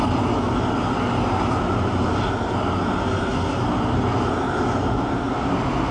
Brussels, Rue Berckmans, workers on a roof
Workers putting macadam roofing for water isolation.